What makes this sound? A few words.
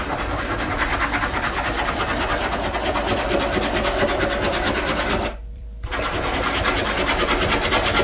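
ballpoint pen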